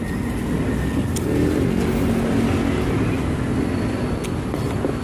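Low rumble of a motor vehicle engine, swelling about one and a half seconds in, with a few faint clicks.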